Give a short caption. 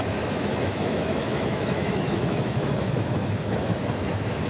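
Double-stack intermodal train of container-laden well cars rolling past: a steady rumble and clatter of steel wheels on rail.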